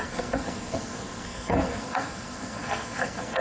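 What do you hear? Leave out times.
Scattered, irregular light clicks and taps as hands pull and untangle a bundle of wires and their connectors on a tube amp's circuit board.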